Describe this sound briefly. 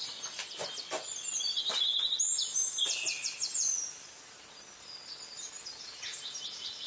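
Songbirds singing.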